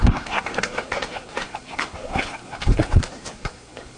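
Laughter fading out in a large room, with a few dull thumps, one about a third of a second in and two close together near the end, typical of a handheld microphone being bumped.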